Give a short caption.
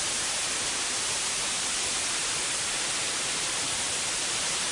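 Steady, loud hiss of fire hose fog nozzles spraying water into a diesel fire, with no change in level.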